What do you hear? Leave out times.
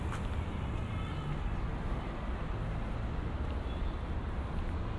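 Road traffic on a city street: a steady low rumble of cars.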